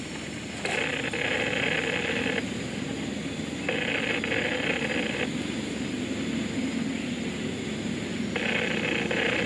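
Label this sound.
engine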